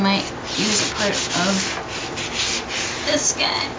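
Sheets of paper sliding and rustling against each other and the paper trimmer's bed as they are shifted into place, in a series of short scrapes with the loudest near the end. A few brief wordless vocal murmurs come in the first half.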